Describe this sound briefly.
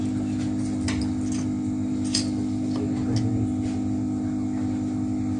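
Hot air rework gun blowing steadily, a constant hum, while it heats the backlight IC off a phone's logic board. A few light clicks are heard now and then.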